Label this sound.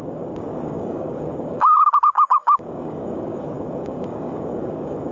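zebra dove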